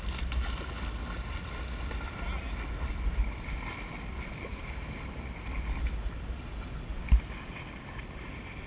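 Wind buffeting the camera's microphone, a low steady rumble, with one short knock about seven seconds in.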